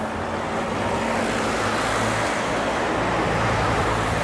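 Steady road traffic noise: a vehicle engine's low hum under a constant rushing sound of tyres and passing cars.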